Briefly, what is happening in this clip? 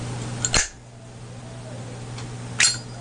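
Zippo lighter in a Vintage 1937 replica street chrome case, its hinged lid being flicked open and snapped shut.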